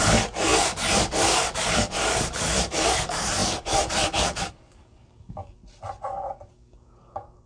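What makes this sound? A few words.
sanding beam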